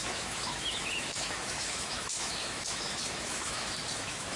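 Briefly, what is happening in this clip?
Steady rain with drops pattering and dripping, under faint high bird chirps.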